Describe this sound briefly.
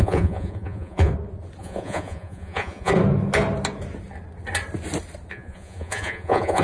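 Metal clanks and scrapes of a small trailer's coupler being fitted onto an ATV's hitch ball.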